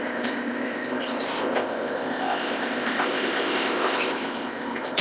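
OTIS hydraulic elevator with its car at a landing: a steady hum, with the sliding doors opening, a few light ticks, and a sharp clunk about five seconds in.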